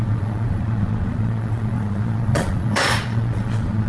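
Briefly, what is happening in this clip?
A steady low hum.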